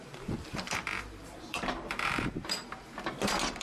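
Handling noise from a hand on the camera: a run of irregular knocks, clicks and rubbing, loudest near the end.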